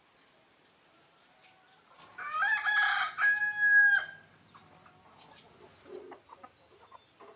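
Rooster crowing once about two seconds in: a two-part call lasting about two seconds.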